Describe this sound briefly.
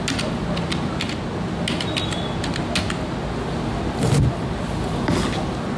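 Computer keyboard keys tapped in quick, irregular succession, typing a password, over a steady background hiss and hum.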